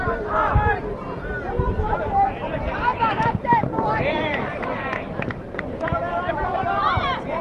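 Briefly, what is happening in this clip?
Several voices of spectators and players calling out and talking at once at a rugby league match.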